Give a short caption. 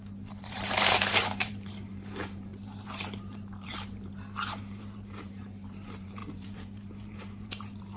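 Iceberg lettuce being bitten and chewed.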